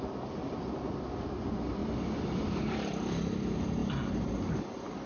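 Car engine and road noise heard from inside the moving car's cabin; the engine note grows stronger about three seconds in and falls back near the end.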